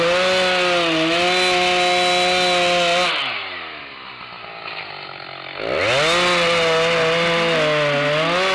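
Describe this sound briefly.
Two-stroke chainsaw felling a large tree. It runs at high revs under load, its pitch sagging and recovering.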